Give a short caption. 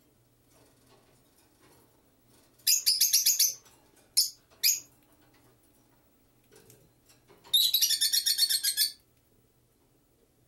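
Peach-faced lovebird chirping in repeated high-pitched bursts with quiet gaps between.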